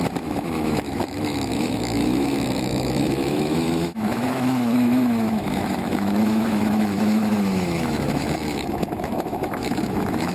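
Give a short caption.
Dirt bike engine heard from on board, its revs rising and falling again and again as the rider accelerates and backs off.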